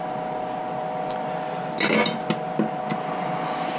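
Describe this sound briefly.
Tools and objects being handled on a workbench.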